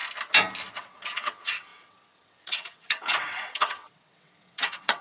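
Ratchet wrench clicking in short bursts, with pauses, as the clutch cover bolts are run down onto the flywheel.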